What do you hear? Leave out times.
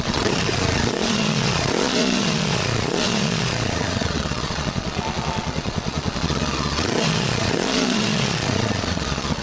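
A 2014 Honda CBR500R's parallel-twin engine idling through a MIVV Suono slip-on exhaust with its dB killer fitted.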